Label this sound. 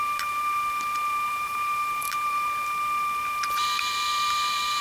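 utensil clicks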